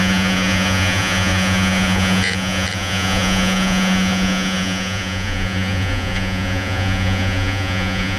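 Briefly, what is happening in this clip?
Steady drone of a jump plane's engines and propellers heard inside the cabin: a low hum under a hiss of rushing air.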